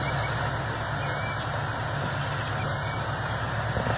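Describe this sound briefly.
A songbird singing.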